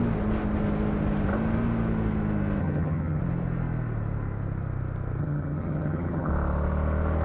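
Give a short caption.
Yamaha MT-15's 155 cc single-cylinder four-stroke engine heard from the rider's seat, pulling through the gears: the pitch climbs and drops sharply at each shift, falls away as the bike slows in the latter half.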